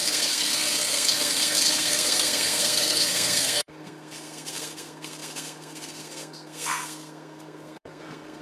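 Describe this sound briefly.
Kitchen tap running in a steady stream into a stainless steel bowl of squirrel meat in the sink as the meat is rinsed.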